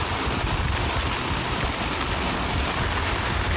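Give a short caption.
Heavy rain falling steadily on trees and open water.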